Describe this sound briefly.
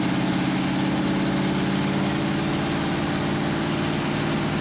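Ford 59AB flathead V8 running through straight pipes, heard from inside the cab, pulling away with its pitch climbing.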